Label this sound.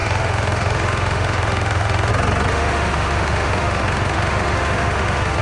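tractor engine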